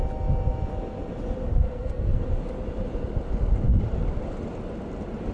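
Train moving along the track at a station: a steady rumble with irregular low thumps and a faint steady whine.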